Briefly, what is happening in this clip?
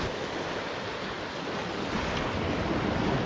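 Sea waves surging and washing against the shore, with wind on the microphone.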